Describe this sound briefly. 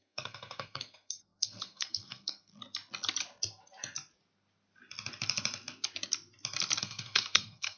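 Razer Huntsman Mini keyboard keys pressed in fast flurries of clicking keystrokes.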